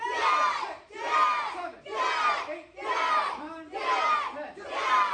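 A class of karate students, mostly children, shouting together in unison in time with their punches, about one loud shout a second, seven in all.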